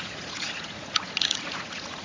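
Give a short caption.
Steady wind and water noise at the shoreline, with a few light clicks and rubs as a spinning rod and reel are handled and the line is felt for a bite.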